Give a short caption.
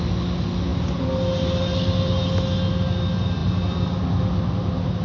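Automatic car wash machinery running, heard from inside the car's cabin: a steady low hum with a hiss of water and foam spraying over the glass.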